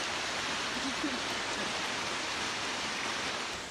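Swollen, flooded river rushing past in a steady, even wash of churning water, with a brief faint voice about half a second in. The water sound drops away suddenly about three and a half seconds in, leaving a quieter hiss.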